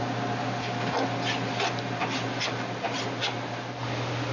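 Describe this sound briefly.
Irregular sharp clicks of a chef's knife on a plastic cutting board as sliced beef is cut and handled, over a steady low hum of kitchen equipment.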